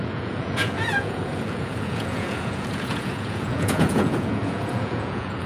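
A freight train of covered wagons rolls past with a steady rumble of wheels on rail. A short call with falling pitch sounds about half a second in, and a brief cluster of knocks comes about three and a half seconds in.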